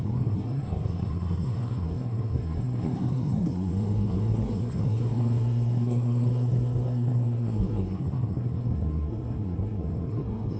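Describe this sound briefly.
Cabin noise of a GolAZ-5225 city bus under way: the engine and drivetrain run steadily, their pitch rising and falling with speed.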